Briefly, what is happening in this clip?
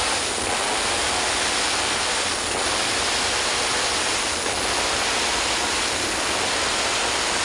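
Stihl 070 two-stroke chainsaw running at full throttle, ripping lengthwise along a log to cut a beam; the engine note wavers under the load of the cut.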